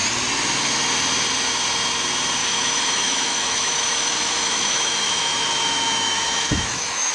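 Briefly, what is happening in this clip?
Corded electric drill with a homemade mild-steel hole-saw bit boring into a weathered fence board.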